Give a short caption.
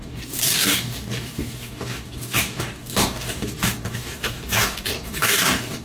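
A large cardboard shipping box being opened by hand.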